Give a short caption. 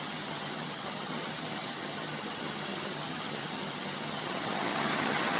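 Waterfall rushing.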